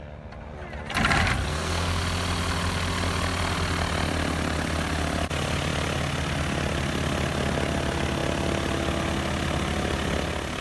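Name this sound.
aircraft engine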